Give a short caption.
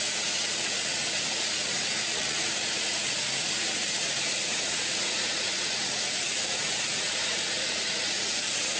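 Dyson Airwrap hair styler running.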